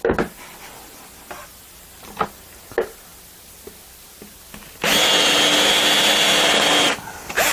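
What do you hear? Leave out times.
Cordless drill with a half-inch Forstner bit boring holes in the corners of a dry-erase board.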